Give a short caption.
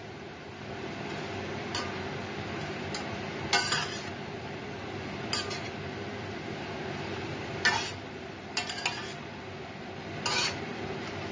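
A metal spatula stirring napa cabbage in a stainless steel pan, with about a dozen sharp clinks and scrapes of metal on metal at irregular intervals over a steady hum.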